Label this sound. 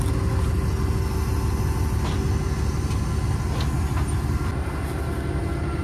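combine engine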